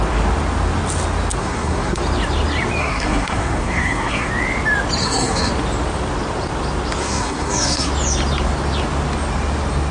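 Garden ambience: small birds chirping now and then over a steady low background rumble, with a few faint clicks. It fades out to silence near the end.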